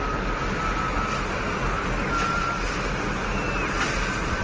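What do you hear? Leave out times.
Steady rushing of a muddy flash-flood torrent, with car horns sounding over it.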